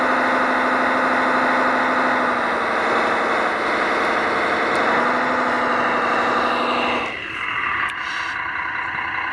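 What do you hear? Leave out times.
Radio-controlled model Liebherr LRT 1100-2.1 crane running, a steady mechanical whine with a motor-like hum.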